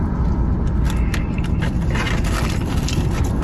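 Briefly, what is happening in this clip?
Steady low rumble inside a car's cabin, with a few faint crackles and crunches of chewing crispy fried chicken.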